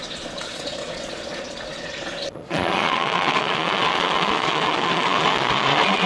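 Cold water poured from a jug into a blender jar. After a brief break about two seconds in, an electric blender starts and runs steadily, much louder, blending dates, yogurt and water into a drink.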